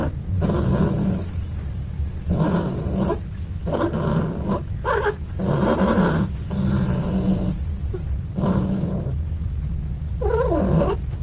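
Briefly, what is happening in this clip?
Domestic cats growling during mating.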